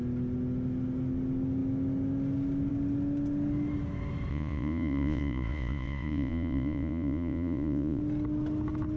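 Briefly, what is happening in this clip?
BMW E90 325i's straight-six engine pulling hard, heard from inside the cabin through the automatic gearbox's gears.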